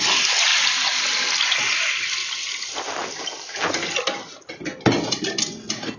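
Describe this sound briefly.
Water poured from a metal vessel into a pressure cooker, in two long pours, with clinks and knocks of the metal pots before and between them.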